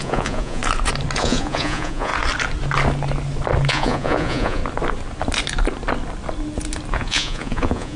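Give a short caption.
Close-miked chewing of a soft cream-filled pastry: wet mouth clicks and smacks, irregular and one after another.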